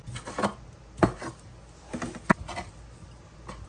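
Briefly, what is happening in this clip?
Kitchen knife slicing a sausage on a wooden cutting board: irregular knocks of the blade reaching the board, with some scraping.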